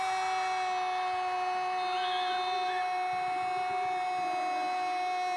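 A long, loud horn blast held at one steady pitch, typical of a hand-held air horn.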